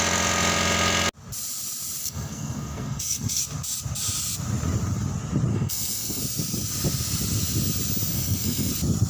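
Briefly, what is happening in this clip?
Paint spray gun hissing as it sprays, over the steady running of a motor-driven air compressor.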